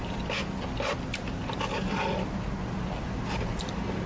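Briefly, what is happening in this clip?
Eating: chewing and mouth sounds, with scattered short clicks and scrapes of disposable chopsticks and a foam takeout container, over a steady low hum.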